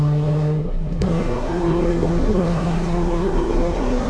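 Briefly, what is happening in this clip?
Toyota GT86's flat-four engine heard from inside the cabin on track, revving up hard under acceleration and dropping in pitch several times with gear changes and lifts for corners.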